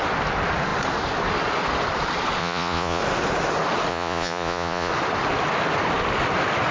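Creek water rushing steadily over rocks in shallow rapids, a continuous even hiss. Two faint sharp clicks come through, about half a second in and around the middle.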